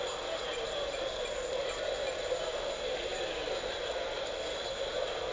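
Steady background hum and hiss with a faint high-pitched whine, unchanging and without distinct events.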